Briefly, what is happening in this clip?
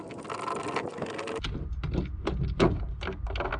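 Ratchet wrench with a 9/16 socket clicking as the bolts holding the seal plate to the pool pump motor are undone.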